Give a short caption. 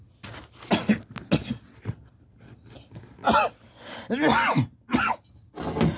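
A person coughing and clearing their throat in several harsh bursts.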